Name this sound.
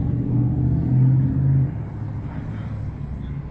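car engine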